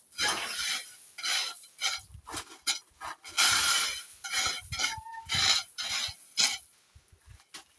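Wooden stick scraping and raking loose gravel in short, irregular strokes, about two a second, as a walkway's gravel surface is levelled.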